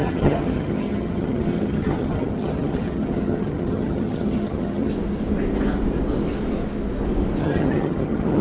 Porto, São Bento Train Station - departure
on a train departing towards Guimaraes. sounds of the train. a group of teenage girls talking and laughing.
Porto, Portugal, 2 October 2013